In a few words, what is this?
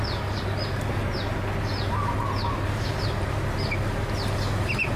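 duckling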